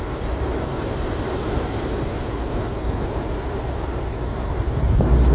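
Steady road and engine noise inside a car cabin at motorway speed, with a low rumble that grows louder about five seconds in.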